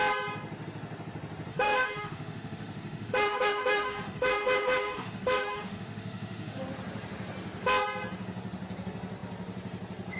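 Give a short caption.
Newly fitted Hella Midnight Tone dual horn on a Honda CBR250R, sounded in a series of about ten short honks, several in quick clusters, each a two-note chord. The bike's single-cylinder engine idles steadily underneath.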